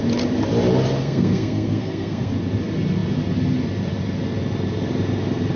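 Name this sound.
engine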